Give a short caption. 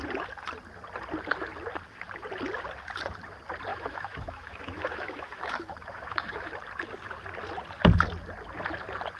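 Kayak paddling: water splashing and dripping off the paddle blades with many small ticks.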